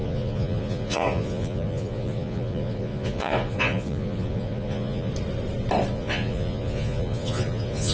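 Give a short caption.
Kitchen knife cutting broccoli on a plastic cutting board.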